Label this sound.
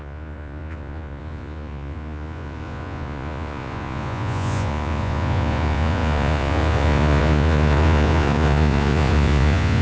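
train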